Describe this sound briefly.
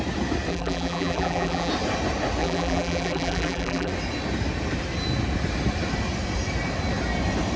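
Cars of a mixed freight train rolling past close by: a steady rumble, with steel wheels clicking over the rail joints.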